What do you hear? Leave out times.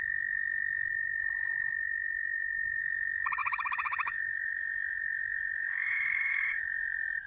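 Gray treefrog calling, its throat sac swelling.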